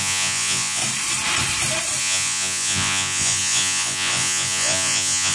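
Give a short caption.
Stick-welding arc on the steel teeth of a loader bucket, a steady crackling hiss.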